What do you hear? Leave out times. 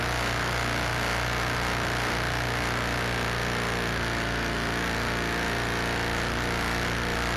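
Predator 212cc single-cylinder four-stroke engine driving a canoe's propeller shaft, running loud and steady at an even speed over a constant rush of wind and water.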